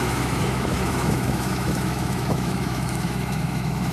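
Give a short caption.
John Deere 3020 tractor's four-cylinder engine running steadily while pulling a hay crimper.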